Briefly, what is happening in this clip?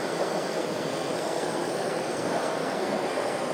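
Radio-controlled scale Case IH Quadtrac tracked tractor model running steadily as it pulls a wide cultivator through soil: a constant mechanical drone with a faint high whine from its drive.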